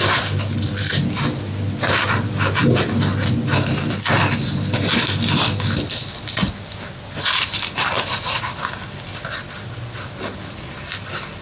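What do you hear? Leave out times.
Fingers plucking and tearing small pieces off a foam kitchen sponge: a string of irregular soft rips, now and then a sharper, louder one.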